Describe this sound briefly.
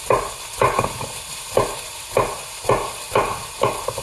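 Tosa nakiri knife chopping a carrot on a wooden cutting board.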